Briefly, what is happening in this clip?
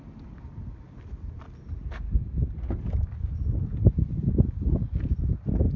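Footsteps on dry dirt and gravel.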